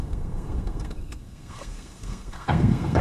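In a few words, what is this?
car door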